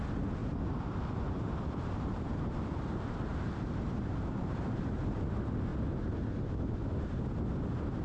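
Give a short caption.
Steady road and wind noise from a car driving at speed, with wind rumbling on the microphone.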